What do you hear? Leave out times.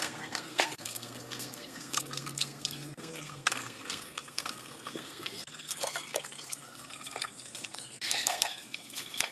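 Water splashing and sloshing in a metal basin as food is washed by hand, with scattered clinks and knocks of bowls and pots against the metal. Louder splashes come in several surges.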